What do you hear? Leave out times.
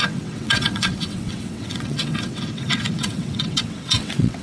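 Scattered small metallic clicks and clinks of hand tools and bolts being worked on a motorcycle skid plate, over a low steady hum.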